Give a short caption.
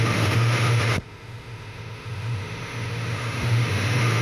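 Electric train running at speed, heard from inside the driver's cab: a steady rush of rolling and wind noise over a low hum.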